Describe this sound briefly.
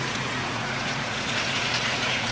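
Jeep Wrangler Rubicon creeping over wet sand and gravel: a steady hiss of its tyres on the wet ground.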